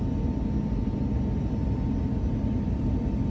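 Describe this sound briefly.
Airbus A319 cabin noise on final approach from a seat beside the wing engine: a steady low jet-engine and airflow rumble with a thin, constant whine running through it.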